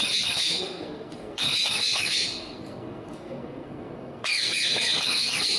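Rose-ringed (Indian ringneck) parakeet squawking in three bouts of rapid, high-pitched repeated calls, each about a second long, with short pauses between.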